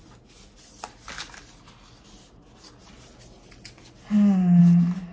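A deck of astrology cards being shuffled and handled: soft rustling with scattered light clicks of the cards. About three and a half seconds in, a woman's voice briefly makes a drawn-out vocal sound.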